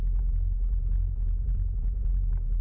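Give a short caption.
Quad bike (ATV) engine running steadily at cruising speed, heard from a camera mounted on the moving quad, with a heavy low rumble.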